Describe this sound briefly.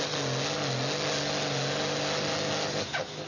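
Diesel farm tractor engine pulling a sled at full load, a loud steady drone.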